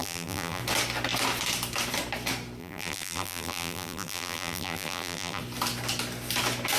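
Plastic Smart Sweets gummy bear pouch crinkling and crackling in irregular clicks as it is handled and pulled at in an attempt to tear it open.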